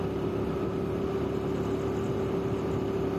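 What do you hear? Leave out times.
Motorcycle engine running steadily at cruising speed, over wind and road noise.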